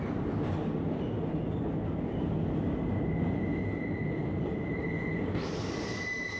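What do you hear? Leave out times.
Passenger train running through a tunnel, with a steady, echoing rumble of wheels on the rails.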